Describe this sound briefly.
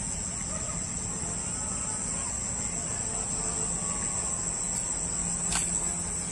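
Outdoor rural wetland ambience: a steady high-pitched drone of insects, with a few faint short calls in the background.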